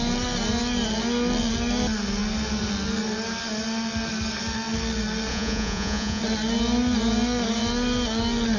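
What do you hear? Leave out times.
Chainsaw running at high revs, its pitch dipping and rising over and over as it cuts through a row of wooden stick branches set into a log in a limbing contest.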